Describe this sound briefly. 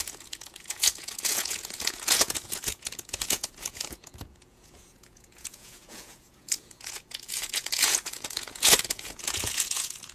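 Foil trading-card pack wrappers crinkling and being torn open by hand, in several bursts with quieter gaps between.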